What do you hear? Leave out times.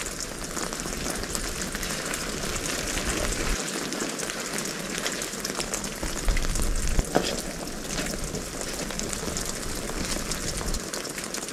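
Rain mixed with wet snow falling on a tarp and the forest floor: a fine, even patter with scattered sharper drop ticks.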